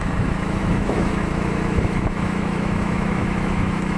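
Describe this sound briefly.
Motorcycle engine running at a steady speed while riding, its hum holding one pitch throughout.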